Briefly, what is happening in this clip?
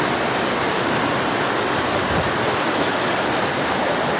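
Steady rush of fast-flowing water churning white through a concrete lake outlet channel.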